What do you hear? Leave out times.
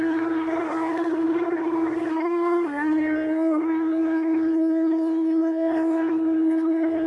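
A conch shell (shankh) blown in long, steady, horn-like notes.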